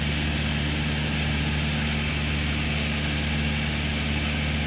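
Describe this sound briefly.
Single-engine light aircraft's piston engine and propeller droning steadily in flight, heard from inside the cabin.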